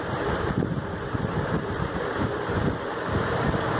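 Irregular soft thumps and rustling of hands pressing dough and setting the pieces down on a tray, over a steady background hiss.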